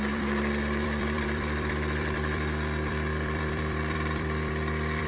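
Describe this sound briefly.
Spinn coffee machine's centrifugal brewer motor running at a steady pitch while espresso brews.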